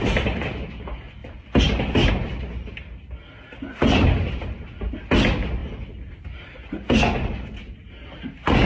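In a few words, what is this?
punching device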